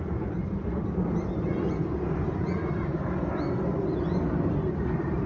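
A steady low rumble of outdoor noise, with a few short, high bird chirps over it in the first part.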